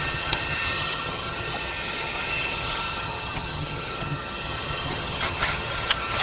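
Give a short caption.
Jet engine of a CSX rail jet snowblower running with a steady, high-pitched turbine whine of several held tones.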